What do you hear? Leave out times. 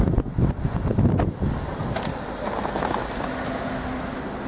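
Bicycle handlebar-mounted camera rattling and clunking over the road surface as the bike rides along.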